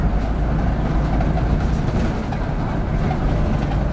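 Interior sound of a 2015 Wright StreetDeck double-decker bus: a steady low rumble from its four-cylinder diesel engine mixed with road and body noise, heard from the upper deck.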